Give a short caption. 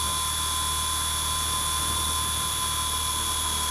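WLToys V912 RC helicopter's electric motors whining steadily, heard up close from the camera slung beneath it, with a low rumble that comes and goes.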